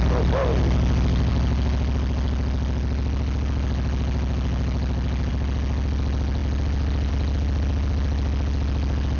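Harley-Davidson Twin Cam 88 V-twin, freshly converted from fuel injection to an S&S Super E carburetor, idling steadily on choke just after firing for the first time since the conversion. It eases down a little about two seconds in, then holds steady.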